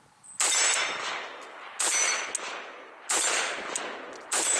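Zastava M70 O-PAP AK-pattern rifle in 7.62x39 firing four semi-automatic shots, about a second and a quarter apart. Each shot is followed by an echo that dies away over about a second.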